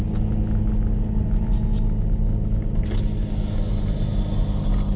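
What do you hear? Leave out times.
Off-road 4x4's engine running at a steady drone, heard from inside the cab while driving slowly through deep snow.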